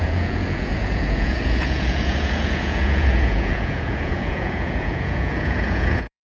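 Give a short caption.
City road traffic: cars and trucks driving past with a steady low engine rumble.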